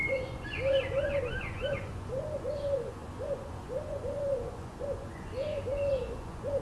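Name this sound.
pigeon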